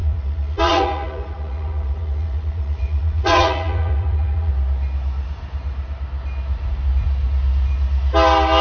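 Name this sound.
locomotive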